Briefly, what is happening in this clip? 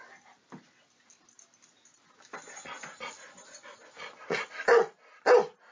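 Dogs at play barking: short sharp barks in quick runs of two to four, with quieter noises between the runs.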